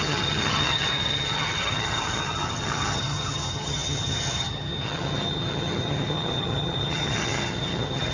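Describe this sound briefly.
Double-stack intermodal freight train rolling past, its steel wheels rumbling on the rails with a high, steady wheel squeal.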